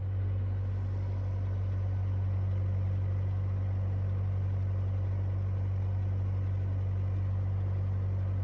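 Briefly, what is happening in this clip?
Narrowboat's diesel engine running at steady cruising revs, a loud, even low drone.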